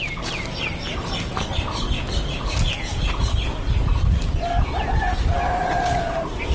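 Village chickens calling: a quick run of high, falling chirps over the first three seconds, then a longer drawn-out call about five seconds in, over a low rumble.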